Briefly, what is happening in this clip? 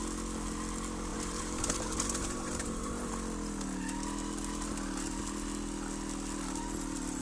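Trials motorcycle engine ridden slowly over loose rocks, the revs rising and falling with the throttle.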